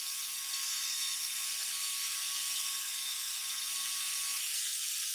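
Bandsaw running as it cuts through a thick walnut block: a steady hum with a high hiss. The hum stops about four and a half seconds in, leaving only the hiss.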